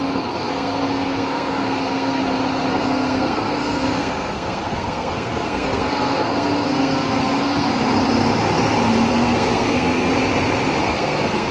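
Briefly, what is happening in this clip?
Diesel city buses (Caio Apache Vip bodies on Mercedes-Benz chassis) running in a terminal, their engine drone rising and falling as one pulls past close by, over a steady hiss of rain on wet pavement.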